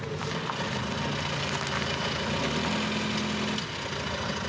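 Renault van's engine running at low speed, a steady hum whose note rises slightly about two and a half seconds in, holds, then eases off just before four seconds.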